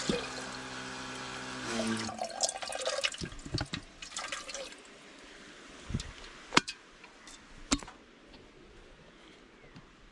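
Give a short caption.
Water running into a kettle as it is filled, with a steady hum under the flow.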